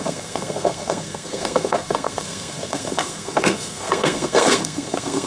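Handling noises: scattered light clicks, knocks and scrapes, with the strongest knock about four and a half seconds in.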